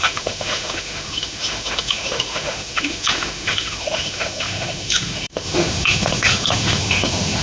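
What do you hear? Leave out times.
Close-up chewing of a mouthful of rice eaten by hand, with many small, sharp mouth clicks and an occasional faint crunch.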